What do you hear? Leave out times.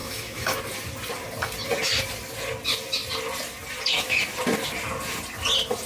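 A water buffalo calf suckling at its mother's udder, making irregular short wet sucking and smacking sounds.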